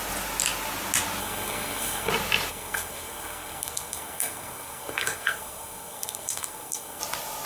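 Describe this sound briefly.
Plastic K'nex rods and connectors being handled and snapped together on a wooden table: scattered small clicks, with a few longer stretches of louder handling noise.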